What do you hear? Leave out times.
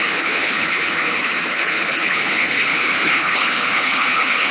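Concrete pan mixer and belt conveyor of a block-making plant running, with the paddles churning sand-cement mix: a steady, loud mechanical noise with a few light clicks.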